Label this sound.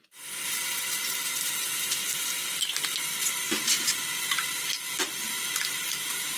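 whisking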